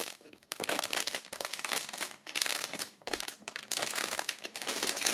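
Clear plastic bag crinkling as hands pull it off a mouthguard's plastic case, in irregular spurts with short pauses.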